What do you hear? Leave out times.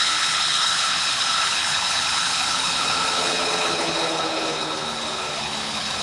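F-22 Raptor and F-35A Lightning II fighter jets taxiing at low power.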